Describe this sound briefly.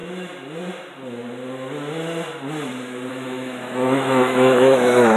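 Kawasaki KX85 two-stroke dirt bike engine revving, its pitch rising and falling again and again with the throttle.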